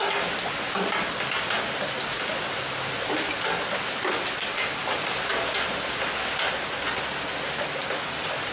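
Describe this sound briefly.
Steady rain.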